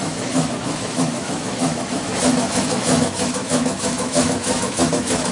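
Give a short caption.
Fairbanks-Morse stationary diesel generator engine running steadily, with an even, rapid beat.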